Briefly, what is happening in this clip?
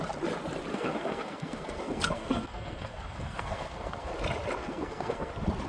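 Small waves lapping and gurgling against shoreline rocks, with wind on the microphone.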